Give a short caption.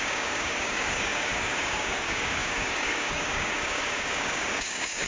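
A steady, loud rushing noise runs throughout, with a few brief metal clinks and knocks as steel tiller blades are handled and fitted onto a rotary tiller's rotor shaft.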